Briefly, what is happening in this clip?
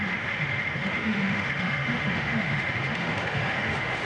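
OO gauge model train running along the layout track, a locomotive hauling coaches, making a steady mechanical running noise with a low rumble.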